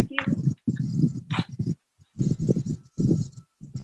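Indistinct talking in short phrases, with a few brief high squeaks.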